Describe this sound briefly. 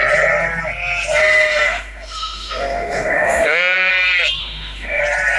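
A run of livestock and wild animal calls. It opens with a long, falling cow moo.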